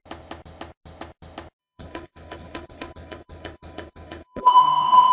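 Rapid, evenly spaced sharp clicks, about four a second with a short break partway through. About four and a half seconds in, a loud steady test-tone beep from a colour-bars reference signal cuts in.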